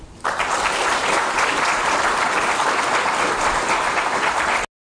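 Audience applauding, starting about half a second in and holding steady, then cut off abruptly near the end.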